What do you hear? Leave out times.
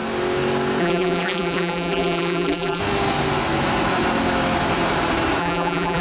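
Porsche 550 Spyder's air-cooled flat-four heard from the open cockpit, revving up through the gears with its pitch rising and falling back at each shift.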